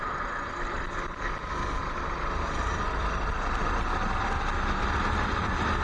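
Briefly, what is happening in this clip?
Racing go-kart engine running hard on track, its pitch rising on the straights and dropping back for the corners, again and again, heard from the kart's onboard camera.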